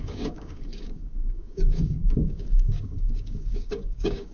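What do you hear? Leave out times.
Nylon zip ties being pulled tight by hand: a string of short, irregular zipping rasps.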